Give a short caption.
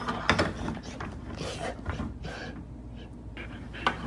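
A dog panting, with irregular short taps and scuffs of movement on a wooden floor.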